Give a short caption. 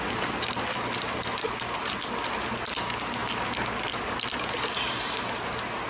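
Small scattered clicks and scrapes of a Phillips screwdriver working motorcycle battery terminal screws and the cable lugs being handled.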